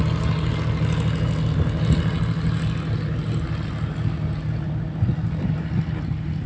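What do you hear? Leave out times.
Twin-engine piston airplane taxiing, its propeller engines running with a steady drone that slowly fades as it moves away.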